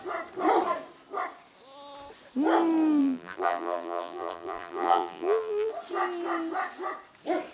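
A litter of seven-to-eight-week-old puppies yelping and whining together, with one longer, louder whine about two seconds in and short squeaky cries around five to six seconds in.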